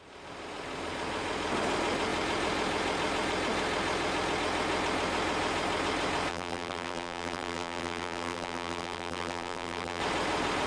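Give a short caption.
Mercedes-Benz Unimog U1600's OM366 diesel engine running while it drives the hydraulics that raise the tipping rear body.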